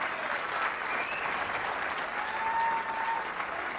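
Crowd in the bowling arena applauding steadily, with a few scattered shouts rising above the clapping.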